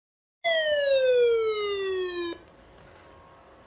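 Alert tone from a Midland NOAA weather radio: a loud, buzzy, siren-like tone that starts about half a second in, slides steadily down in pitch for about two seconds and cuts off abruptly. Afterwards a faint radio hiss with a thin steady tone underneath.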